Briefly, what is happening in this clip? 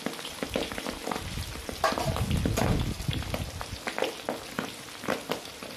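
Pieces of beef lung coated in turmeric and rice flour deep-frying in hot oil in an aluminium wok: a steady sizzle full of crackling pops. A spatula stirs through the pieces at times.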